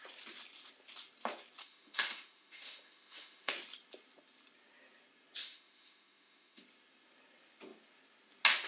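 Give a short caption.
Foil wrapper of a chocolate egg being crumpled and peeled by hand: irregular short crinkles and crackles.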